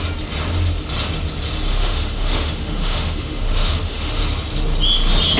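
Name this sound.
bus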